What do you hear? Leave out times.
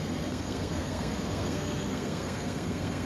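Steady drone of a boat under way: the engine's low hum, with water rushing along the hull and wind buffeting the microphone.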